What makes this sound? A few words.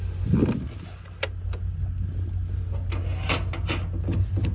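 pipe fitting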